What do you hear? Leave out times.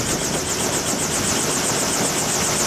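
Small helicopter running on the ground with its rotor turning: a steady engine hum under a fast, even chop.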